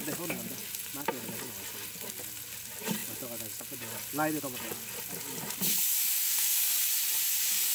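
Food frying in a large aluminium pot, stirred and scraped with a long ladle. About five and a half seconds in, a loud, steady sizzling hiss starts suddenly as chopped tomatoes go into the hot oil.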